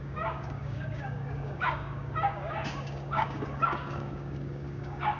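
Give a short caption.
A frightened puppy giving about a dozen short, high yelps and whimpers at irregular intervals, over a steady low hum.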